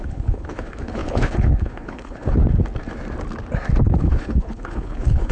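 Mountain bike ridden up a climb of loose dirt: tyres on the soil and the bike clicking and rattling over bumps, with repeated buffets of wind noise on the microphone.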